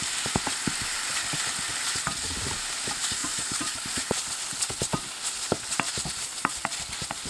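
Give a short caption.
Minced pork with chili powder in sesame oil sizzling in a nonstick frying pan while a wooden spoon stirs it, with sharp knocks and scrapes of the spoon against the pan.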